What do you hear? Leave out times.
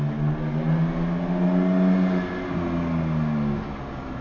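A supercar's engine accelerating.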